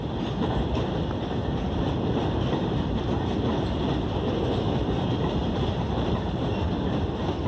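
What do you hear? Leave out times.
A long freight train of covered wagons rolling past on the rails, a steady, even noise of wheels on track.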